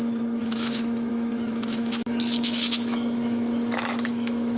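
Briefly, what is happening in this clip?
Loud, steady electrical hum, with crackles and scrapes scattered over it.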